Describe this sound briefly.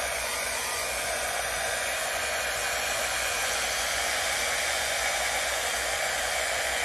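Small handheld hair dryer running steadily, its air stream pushing wet acrylic paint across a canvas in a Dutch pour.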